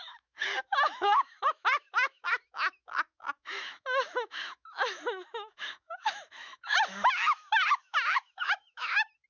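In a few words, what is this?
laughter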